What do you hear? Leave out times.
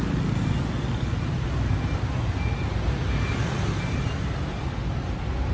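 Street traffic.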